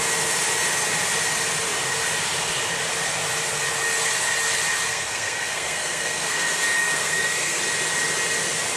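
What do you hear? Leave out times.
Bombardier Challenger 350 business jet taxiing, its two Honeywell HTF7350 turbofans running with a steady, loud whine over a broad rushing noise.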